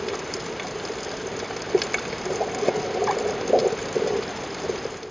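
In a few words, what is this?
water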